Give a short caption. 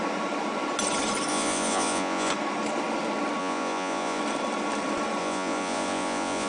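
Steady background hum while oil heats in a wok.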